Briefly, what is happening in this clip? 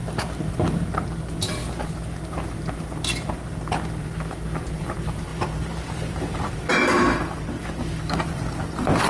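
Cooked macaroni being tipped into a metal pot of cheese sauce and stirred with a wooden spoon: scattered light clicks and knocks of spoon and pasta against the pot over a steady low hum.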